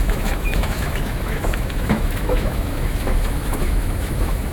Taipei Main Station, Taiwan - Soundwalk
walking into the Taipei Main Station, Sony PCM D50 + Soundman OKM II
台北市 (Taipei City), 中華民國